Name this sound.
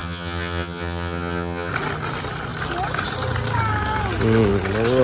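street traffic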